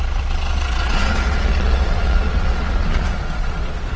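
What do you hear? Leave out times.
Diesel engine of a TMT light truck running under load as it manoeuvres over rough ground, its pitch rising and falling a few times.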